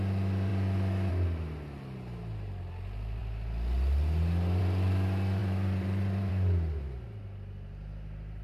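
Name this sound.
jeep engine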